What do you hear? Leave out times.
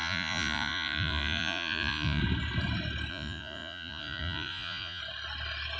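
Sonalika DI-50 RX tractor's diesel engine running steadily under load while it pulls a tillage implement through loose soil.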